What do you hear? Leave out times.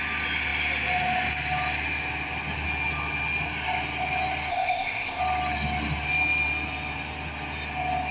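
Massey Ferguson 375 tractor's Perkins diesel engine running steadily.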